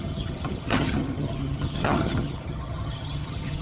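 Two sharp cracks or knocks about a second apart, over a steady low rumble.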